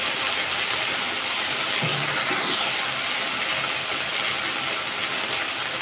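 Whole spices (cumin seeds, dried red chillies, cardamom, cinnamon and cloves) sizzling steadily in hot mustard oil in a kadai: the tempering (phoron) frying.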